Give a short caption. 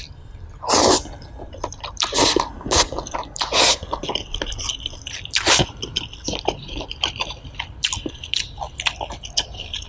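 Close-miked chewing of stir-fried egg noodles.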